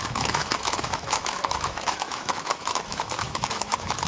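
Hooves of several horses walking on a paved road, a dense, irregular clip-clop of many overlapping hoofbeats.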